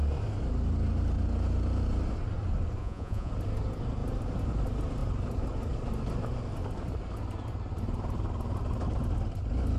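Light motorcycle engine running while riding, with wind rumbling on the microphone; it swells near the start and again near the end.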